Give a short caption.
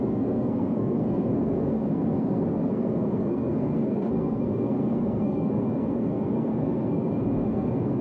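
Steady engine and airflow noise inside the cabin of an FDA Embraer regional jet climbing after takeoff.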